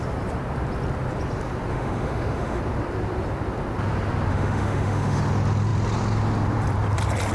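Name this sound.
water splashing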